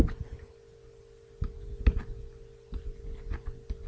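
Scattered light taps and clicks of a stylus writing on a tablet, over a steady hum.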